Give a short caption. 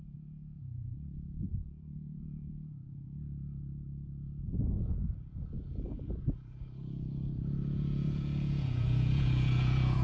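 Yamaha WR250R's 250 cc single-cylinder four-stroke engine running.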